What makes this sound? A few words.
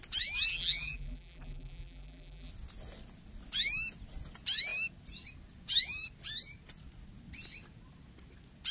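canary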